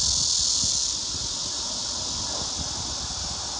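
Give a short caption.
Male cicadas singing.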